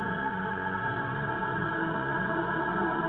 Floating Point Float Centre, Pangbourne - Float Tank Hydrophone
Hydrophone recording of the first eleven minutes of an hour-long floating session. Recorded on a SoundDevices SD788T with a matched pair of JRF Hydrophones placed either side of the float tank.
Reading, UK